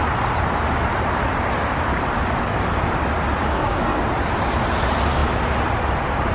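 Steady outdoor noise of a wet parking lot: an even hiss of traffic with a low, uneven rumble under it. It starts abruptly just after the start.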